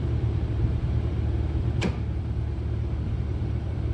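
A steady low mechanical hum throughout, with one sharp click about two seconds in as the stick electrode holder's cable plug is pushed into the welder's front-panel socket.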